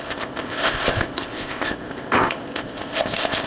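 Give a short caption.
Trading-card packaging handled and opened by hand: the crinkle and tear of a cardboard hanger box and its printed card-pack wrapper.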